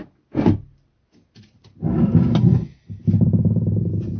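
A few light knocks, then a heavy object dragged twice across the workbench in rough, stuttering scrapes, about a second and then a second and a half long.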